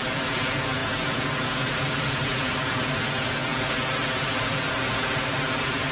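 Storm wind and driving rain rushing steadily against the building, a loud even noise with a faint low hum underneath.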